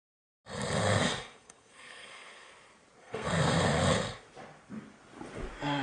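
A man snoring: two long, loud snores about two and a half seconds apart, the first starting about a second in, with a softer breath between them.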